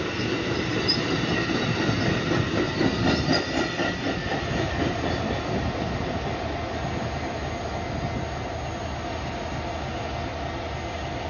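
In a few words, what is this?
train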